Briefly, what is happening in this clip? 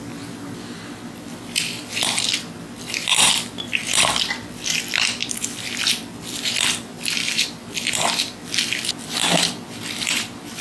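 Metal wire potato masher pressing boiled potatoes in a glass bowl.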